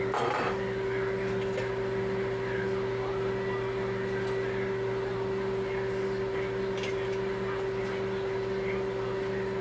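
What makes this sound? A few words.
dishes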